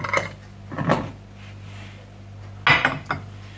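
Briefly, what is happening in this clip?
Metal spoon and kitchenware clinking as cooled tomato ketchup is spooned into a bottle.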